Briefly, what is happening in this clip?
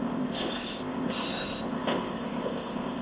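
Mercedes-Benz O 530 GL CapaCity articulated bus running with a steady low engine hum.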